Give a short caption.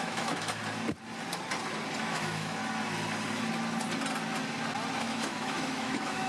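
Small tractor's engine running steadily while its front-end loader lifts a concrete slab.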